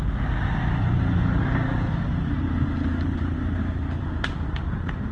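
Steady low outdoor rumble, with three or four sharp little clicks about four to four and a half seconds in.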